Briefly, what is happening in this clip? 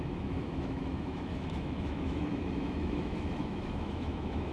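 Long freight train of container wagons loaded with waste containers rolling steadily past, a continuous rumble of wheels on rail.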